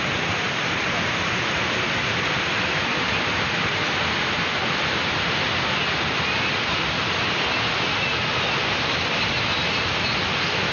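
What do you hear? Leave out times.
Chitrakote Falls on the Indravati River in heavy flow: the steady, unbroken rush of a wide waterfall.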